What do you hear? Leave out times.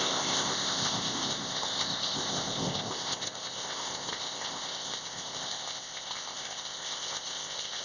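Hailstorm.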